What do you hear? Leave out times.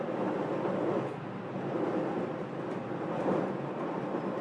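JR Kyushu 813 series electric train running, heard inside the motor car KuMoHa 813-204: a steady rumble of wheels on rail.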